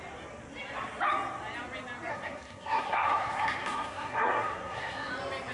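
A dog barking: three sharp barks spaced a second or two apart, over a background murmur of voices.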